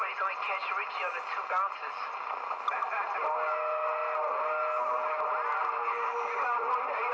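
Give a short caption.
Several voices talking over one another, heard through a narrow, tinny channel like a phone or radio speaker. A steady low tone comes and goes beneath them.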